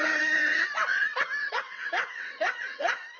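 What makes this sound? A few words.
laughter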